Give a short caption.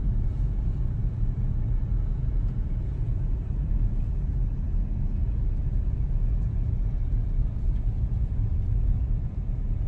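A car driving along a road, heard from inside the cabin: a steady low rumble of tyre and engine noise.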